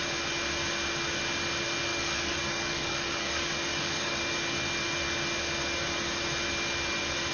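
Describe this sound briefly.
Shop vacuum running steadily, an even rushing noise with a constant whine, while soot is cleaned out of a gas boiler's firebox.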